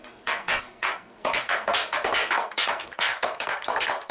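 Hand clapping: a few slow, spaced claps that build, about one and a half seconds in, into fast clapping by several people.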